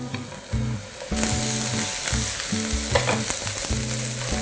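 Sliced onions frying in hot oil in a frying pan, a steady sizzle that jumps up sharply about one and a half seconds in, with wooden chopsticks clicking and scraping against the pan as the onions are stirred.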